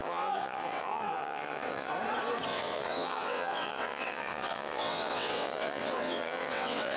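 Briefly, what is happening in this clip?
A basketball dribbling and bouncing on a hardwood gym court during play, under constant crowd and player chatter, with the sound of a large gym hall.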